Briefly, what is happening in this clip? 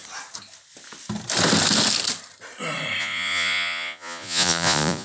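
Chest freezer drawer being pulled open and pushed shut.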